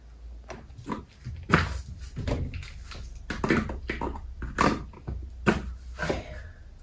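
Scattered short scrapes, clicks and knocks as pliers work at the fixing that holds a canvas painting to the wall and the painting is taken down.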